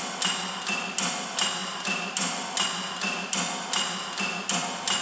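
Kinetic sound sculpture's carved wooden birds, lifted by relays, pecking against a sculpted yew-wood trunk: a steady, even rhythm of sharp wooden knocks, about two and a half a second. Each knock carries a brief ringing tone, alternating between two slightly different pitches.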